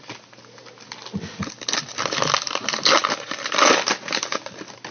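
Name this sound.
foil wrapper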